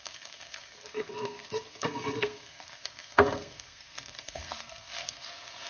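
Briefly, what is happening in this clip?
Soaked sabudana (tapioca pearls) frying with a steady sizzle in a nonstick pan as a silicone spatula stirs it. Short scrapes and knocks of the spatula on the pan come and go.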